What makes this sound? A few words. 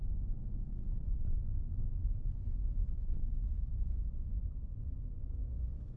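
cat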